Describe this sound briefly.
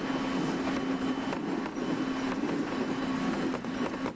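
Inside a passenger car of an electric train running at a steady speed: constant running noise with a steady low hum on top.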